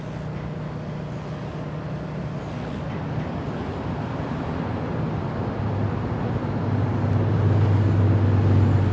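Street traffic going by, with a heavy vehicle's engine humming steadily and growing louder over the second half.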